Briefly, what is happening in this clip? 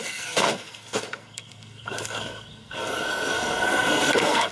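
Battery-powered RC car's electric motor whining in bursts of throttle as its tyres spin on gravel, with several sharp knocks as it slams into a wooden board ramp.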